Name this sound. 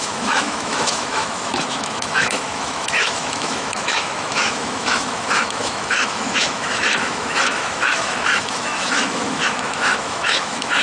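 dog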